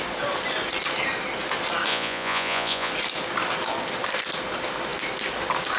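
Soft, sticky bread dough being kneaded by hand on a wooden board, with margarine being worked in, giving irregular wet squelches and light slaps. A faint steady hum runs underneath.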